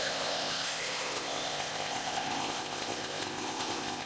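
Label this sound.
chainsaw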